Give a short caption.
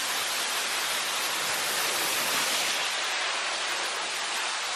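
Water rushing down a tall water-park speed slide. Wind rumbles on the microphone at the top of the tower.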